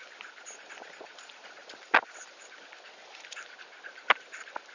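Insects chirping steadily, a high rapid pulsing, with a few sharp knocks of footsteps on the trail, the loudest about two seconds in and just after four seconds.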